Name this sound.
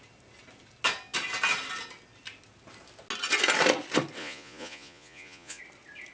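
shovel scraping coals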